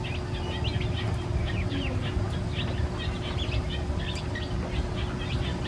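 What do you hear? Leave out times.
A brood of newly hatched ducklings peeping, many short high chirps overlapping in a constant chatter, over a low steady rumble.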